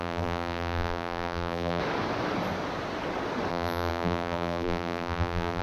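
Steady rushing of river water, with a few faint knocks about four seconds in.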